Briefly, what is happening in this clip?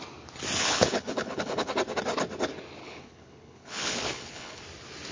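Scratching and rustling as a cat plays.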